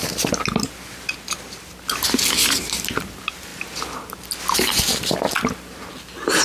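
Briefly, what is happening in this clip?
Close-miked mouth sounds of eating vanilla soft-serve ice cream from a cone: wet licking and biting with irregular smacks and clicks.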